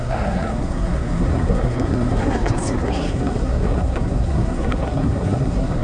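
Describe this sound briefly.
Helicopter cabin noise: a steady drone of rotor and engine with no change in level, with a few faint steady high whines over it and voices here and there.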